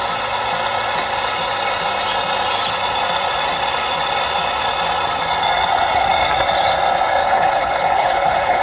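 Sound module of a radio-controlled Scania R770 scale truck playing a diesel truck engine idling through its speaker, steady and a little louder from about five and a half seconds in, with a few faint clicks.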